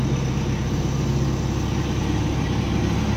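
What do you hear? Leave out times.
Eicher Pro 2114XP truck's four-cylinder diesel engine running steadily on the move, with tyre and road noise, heard from inside the cab.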